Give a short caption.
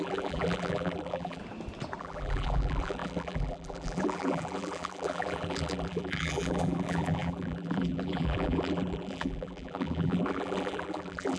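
Kayak paddle strokes in shallow water.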